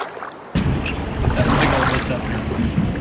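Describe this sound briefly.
Wind on the microphone over open sea, with water splashing and lapping around a small boat.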